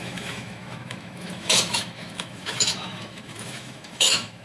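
Hand mixing shredded cabbage with a spiced flour batter in a bowl, with glass bangles on the wrist clinking a few sharp times, the loudest near the end.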